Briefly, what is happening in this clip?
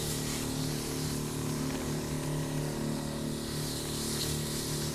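A motorized sprayer running steadily with an even hum, and a hiss of spray from the metal lance that swells and fades as it is swept over the chili plants.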